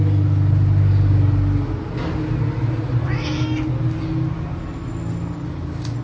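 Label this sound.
cat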